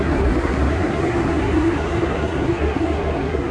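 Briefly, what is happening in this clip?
Steady hum and hiss of an old MBTA Red Line subway train standing at a station with its doors open.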